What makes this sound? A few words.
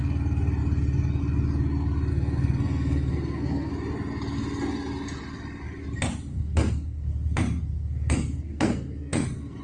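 hammer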